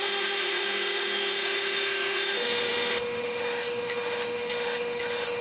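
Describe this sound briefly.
Random orbital sander spinning up with a rising whine and running steadily on a steel axe head.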